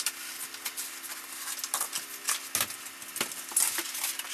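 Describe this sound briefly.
Fast-forwarded sounds of floor work: a jumble of quick clicks, taps and scrapes over a steady low hum.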